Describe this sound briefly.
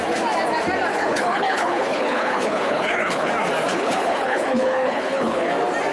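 Crowd chatter: many people talking at once, a steady babble of overlapping voices with no single voice standing out.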